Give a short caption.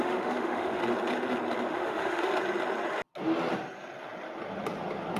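Countertop blender motor running, blending chunks of raw green plantain into a paste.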